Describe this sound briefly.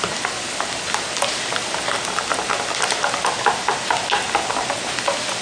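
Silicone-coated whisk beating a thin batter in a stainless steel bowl.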